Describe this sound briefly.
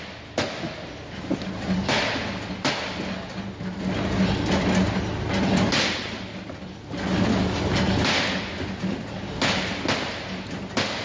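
Hand packing of broccolini on a stainless-steel packing table.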